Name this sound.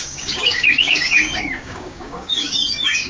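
birds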